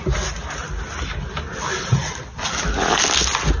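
Thin Bible-paper pages rustling and being turned by hand, a soft rustle about half a second in and a louder run of flipped pages in the last second or so.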